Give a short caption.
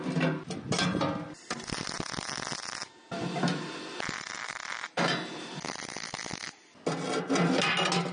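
Sheet-steel panels being handled and fitted, with metallic clinks, knocks and scraping, alternating with short stretches of steady arc-welding crackle as panels are tack-welded. Each piece starts and stops abruptly.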